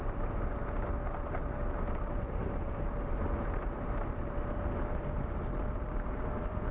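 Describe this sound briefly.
BMW F 850 GS parallel-twin engine cruising steadily at about 106 km/h, under heavy wind rush on the microphone, with a steady high whine running over it.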